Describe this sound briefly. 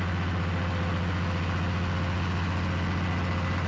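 Komatsu D58P bulldozer's diesel engine running steadily under load as its blade pushes dirt: a deep, even drone with a faint high whine above it.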